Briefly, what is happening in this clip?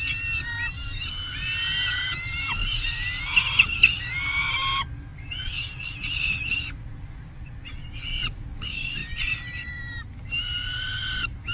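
Young peregrine falcons begging for food.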